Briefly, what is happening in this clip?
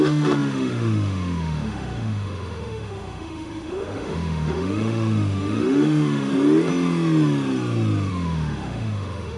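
Homemade optical multi-disc engine-sound generator imitating a Subaru EJ20 flat-four with equal-length exhaust, being blipped: the engine note rises and falls in pitch in a string of rev blips, several in quick pairs. A steady high whine runs under the later blips.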